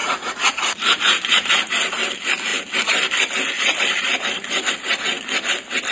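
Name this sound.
sandpaper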